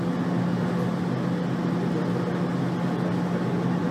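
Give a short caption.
Running noise heard inside a Seoul subway electric train car: a steady hum under a rushing noise.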